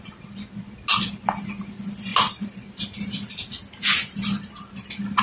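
A toddler drinking from a plastic cup: a few faint, short sips and mouth clicks, about a second and a half, two, and three and a half seconds in.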